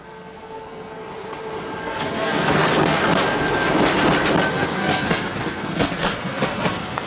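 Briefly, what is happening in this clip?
A freight train passing close by: two Alco diesel locomotives running in multiple approach, and the sound builds to a loud pass. Tarp-covered pulp wagons follow, their wheels clattering rhythmically over the rail joints.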